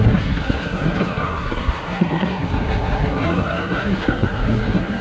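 An emergency vehicle's siren in a slow wail, its pitch sliding down for a couple of seconds, climbing back about three seconds in, then falling again, over a low traffic rumble.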